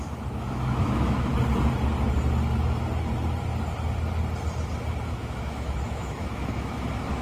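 Low, steady engine rumble of a motor vehicle, growing a little louder about a second in and easing off after about five seconds.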